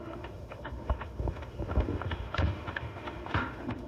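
Hand-cranked rotary egg beater working thick batter in a plastic bowl: irregular clicking and rattling from the gears and beaters, with a few sharper knocks as the beaters hit the bowl.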